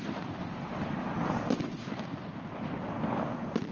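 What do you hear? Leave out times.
Piromax 'No Limits' 50 mm F3 firework battery firing shot after shot.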